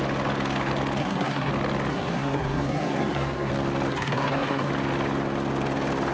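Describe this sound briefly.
Light helicopter hovering close by with a railway signal mast slung beneath it on a long line: a steady rotor and engine drone with a low hum.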